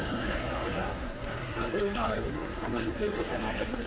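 Voices of several passers-by talking nearby, over a steady low rumble.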